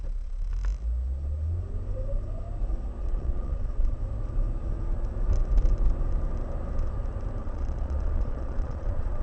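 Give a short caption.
Car driving, heard from inside the cabin: a steady low road-and-engine rumble.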